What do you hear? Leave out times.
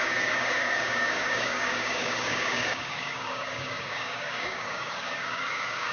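Handheld hair dryer blowing steadily, with a faint whine in its rush of air.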